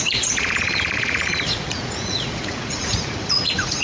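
Wild birds calling: short high chirps and downward-sweeping whistles, with a fast trill lasting about a second near the start, then a quieter stretch in the middle before the chirps pick up again.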